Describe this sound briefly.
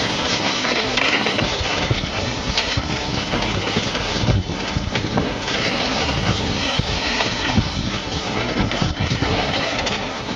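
Raw peanuts rattling as they are poured from a bag onto the stainless-steel infeed of a running continuous mesh-belt deep fryer, over the machine's steady running noise. A short high squeal sounds a few times.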